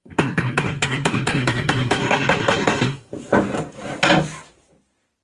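Hammer tapping a socket to drive a 6201 ball bearing into the bore of a laminated wooden grinder wheel: rapid light taps, about seven a second, for about three seconds, then a few heavier separate blows before stopping.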